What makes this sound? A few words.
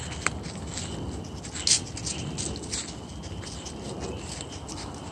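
frogs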